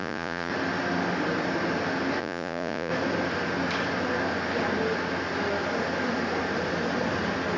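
Steady classroom room noise: a constant rushing hum with faint, indistinct voices underneath and a small tick about three and a half seconds in.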